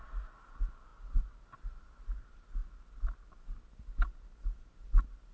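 Footsteps of a person walking on a paved road shoulder: dull low thuds about twice a second, a few with a sharper click.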